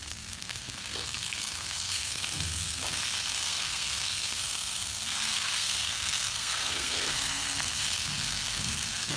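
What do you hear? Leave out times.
Trigger fish fillets frying in hot oil in a pan, a steady crackling sizzle.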